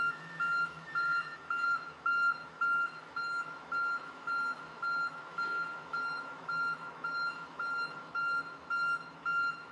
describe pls
Soundscapes > Urban
A work van backing up for a while with a beeping alarm. Eventually a crow gets involved as well.
ambience, caw, city, crow, field-recording, traffic, urban, vehicle